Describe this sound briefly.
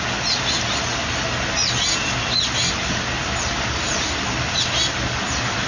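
Wild birds chirping.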